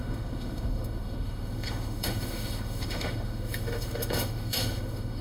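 A few sharp knocks of a wooden spatula against a stainless steel cooking pot, over a steady low hum.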